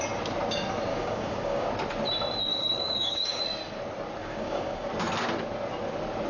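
Pipe threading machine running, a steady mechanical rattle and hum. A high metal-on-metal squeal sets in about two seconds in and lasts just over a second.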